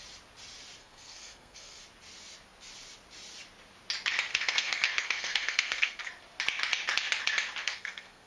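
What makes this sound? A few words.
spray can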